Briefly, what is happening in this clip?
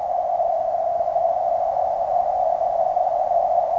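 Steady, muffled rushing noise of creek water heard underwater through a waterproof camera housing, an even hiss held in a narrow middle band without a break.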